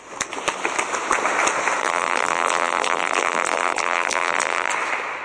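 Audience applauding. The clapping builds over the first couple of seconds, holds, then dies away near the end.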